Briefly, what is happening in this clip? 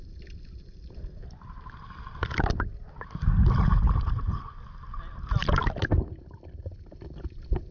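Water sloshing and gurgling around a small boat.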